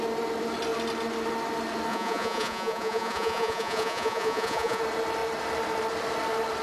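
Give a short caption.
Škoda 14Tr trolleybus heard from inside the cabin.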